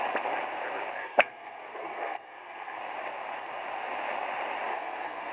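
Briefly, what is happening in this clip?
DeepSDR 101 receiver tuned to 14.194 MHz on the 20 m band, giving steady band-noise hiss in SSB between calls.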